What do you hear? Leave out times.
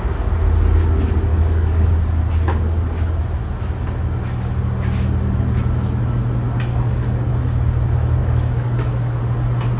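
Casablanca Wailea ceiling fan running on its replacement start/run capacitor: a steady motor hum under an uneven low rumble, with a few faint ticks scattered through.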